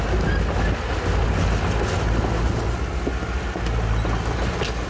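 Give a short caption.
Diesel engine of a Shantui DH17C2 crawler bulldozer running steadily under load while it works, with occasional knocks and a few brief high squeaks.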